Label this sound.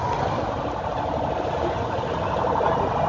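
motorcycle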